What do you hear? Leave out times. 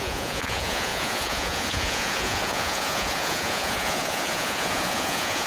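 Mountain stream rushing steadily over stones.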